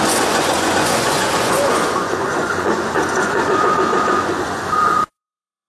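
Outdoor construction-site sound of a group walking on gravel, with a machine engine running. It cuts off abruptly about five seconds in.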